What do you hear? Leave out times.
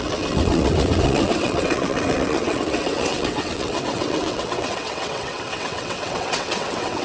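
A vélorail, a pedal-powered rail cart, rolling along old railway track.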